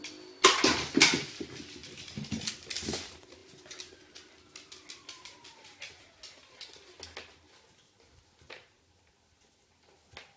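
Dachshund playing with an iFetch automatic ball launcher on a wooden floor: a few loud knocks about half a second in as the ball is shot out and bounces. These are followed by light clicking and tapping of the dog's claws and the ball on the floor, which thins out and fades toward the end.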